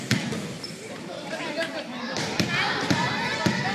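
A basketball being dribbled on a hardwood gym floor, its bounces ringing in the large hall: one bounce about a third of a second in, then a run of bounces about half a second apart in the second half.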